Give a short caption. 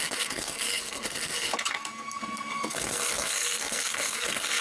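Wire-feed welder's arc crackling steadily while welding steel repair pieces into a rusted car floor.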